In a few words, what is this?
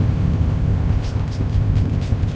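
blood pressure cuff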